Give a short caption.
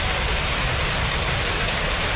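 Steady rain falling on surfaces: an even hiss with many small drop hits and no letup.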